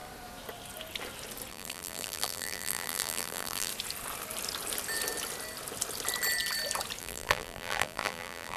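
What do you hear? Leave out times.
Water poured from a plastic bowl over fresh green herbs in a pot, a faint splashing trickle as the greens are rinsed.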